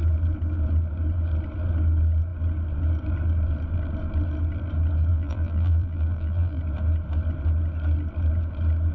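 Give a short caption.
Steady loud rumble of wind buffeting a handlebar-mounted GoPro on a mountain bike at racing speed, mixed with tyre and road noise on asphalt.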